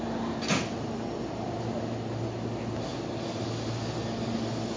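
Hankyu 9300 series electric train standing at the platform, ready to depart, its onboard equipment giving a steady low hum. One sharp knock sounds about a second in.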